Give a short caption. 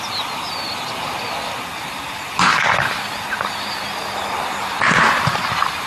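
Propane bird-scare cannon.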